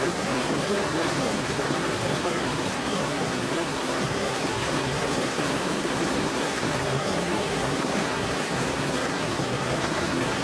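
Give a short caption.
Steady rushing of a flowing stream, with a few faint clicks.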